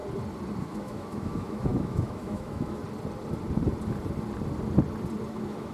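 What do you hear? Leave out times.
Wind buffeting the microphone in irregular gusts over a steady low hum.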